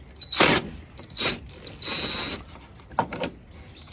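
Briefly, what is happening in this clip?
Cordless 20V impact driver running in a few short bursts.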